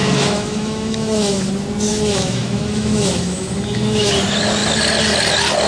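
Brushed electric motor of an FTX Tracer RC buggy whining, its pitch rising and falling as the throttle is worked. About four seconds in a loud hissing rush of tyres skidding on loose dirt joins it and builds to a peak near the end.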